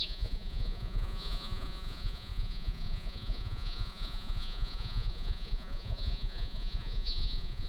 Small village, Traffic Sound, Birds singing
Penghu County, Husi Township, 22 October 2014